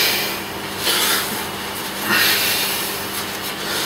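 A man breathing hard from exertion during a long set of one-legged pistol squats: a few short, forceful breaths about a second apart.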